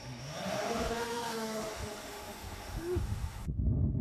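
DJI Phantom quadcopter's propellers spinning up to a rising buzzing whine as it takes off, then holding a steady pitch. The sound cuts off suddenly near the end.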